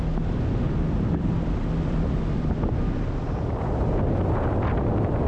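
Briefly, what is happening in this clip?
Speedboat engine running with the boat under way, and wind buffeting the microphone in a steady low rumble.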